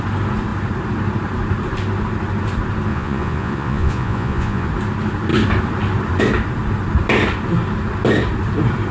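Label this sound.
jump rope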